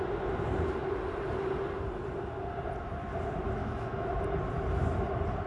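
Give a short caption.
Airport Railroad (AREX) all-stop electric train running, heard from inside the carriage through a tunnel.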